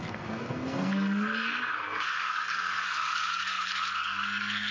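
BMW E30 saloon drifting: the engine note climbs in the first second and is then held steady at high revs, while the rear tyres squeal in one long, steady screech from about a second in.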